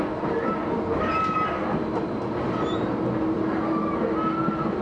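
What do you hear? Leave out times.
Tobu 10030 series field-chopper electric train heard from inside the passenger car while running between stations.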